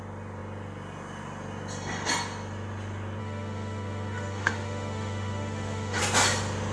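Steady low machine hum, with short noisy bursts about two seconds in and again near six seconds, and a sharp click between them.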